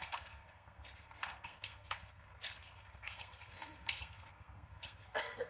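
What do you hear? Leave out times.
Irregular light clicks and ticks of wire fence mesh being handled and fastened to bamboo rails, with a few sharper clicks among them, over a steady low rumble.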